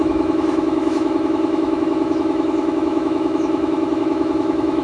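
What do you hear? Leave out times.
A motor running with a steady, unchanging hum.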